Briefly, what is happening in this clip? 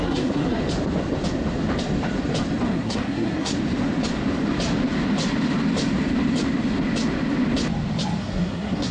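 Steam locomotive running along the line, heard from its side: a steady rumble with wheels clicking over the rail joints at a regular rhythm.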